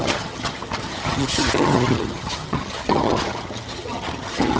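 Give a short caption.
Tennis ball struck with rackets and bouncing.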